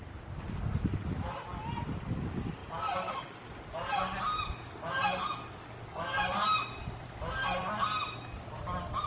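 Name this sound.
goose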